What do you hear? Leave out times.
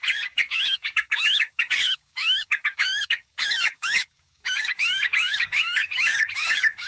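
Yellow-vented bulbuls (trucuk) chattering noisily, a dense, overlapping stream of bubbly chirps and whistles with a few short breaks. It is a lure-call recording, played to draw in wild bulbuls.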